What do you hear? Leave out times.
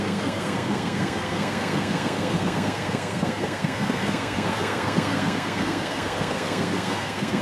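Steady road and engine drone of a car driving at speed, heard from inside the cabin, with a low even hum under the tyre noise.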